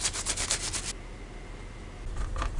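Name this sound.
tissue rubbing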